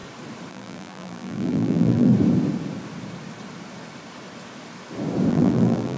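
Thunder rumbling twice over steady rainfall, once about one and a half seconds in and again about four and a half seconds in, each rumble lasting about a second.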